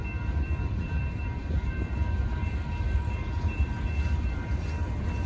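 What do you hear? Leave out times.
Freight cars of a manifest train rolling through a grade crossing with a loud, steady low rumble, while the crossing's warning bells ring steadily.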